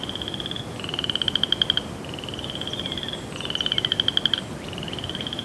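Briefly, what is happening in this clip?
Frogs calling in a steady chorus.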